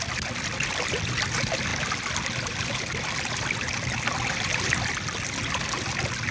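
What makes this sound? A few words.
stream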